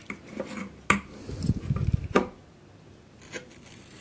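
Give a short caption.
Utility knife blade scraping and slicing through the tape seal on a stiff clear plastic box, in several long scratchy strokes.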